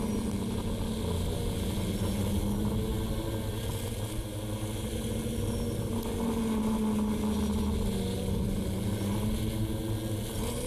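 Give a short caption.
Multirotor drone's electric motors and propellers whirring steadily in flight, the pitch drifting up and down as the motors change speed.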